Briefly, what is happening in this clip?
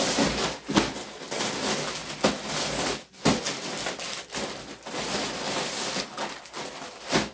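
Plastic mailer bag and plastic-wrapped packages rustling and crinkling as a parcel is unpacked by hand, in irregular bursts broken by a few short pauses.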